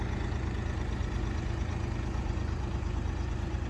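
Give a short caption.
Massey Ferguson 241 tractor's three-cylinder diesel engine running steadily under load while pulling a seed drill, growing slightly fainter as it moves away.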